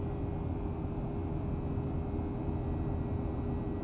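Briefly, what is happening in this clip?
Steady cabin drone of a Boeing 737-800 in flight: the hum of its CFM56-7B turbofan engines, carrying a few steady tones, over the rush of airflow past the fuselage.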